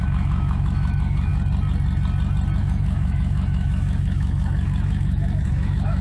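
C4 Chevrolet Corvette's V8 running at low revs with a steady low engine note as the car creeps slowly away.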